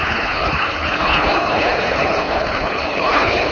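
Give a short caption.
Rockwell B-1B Lancer's four General Electric F101 afterburning turbofans on the take-off roll.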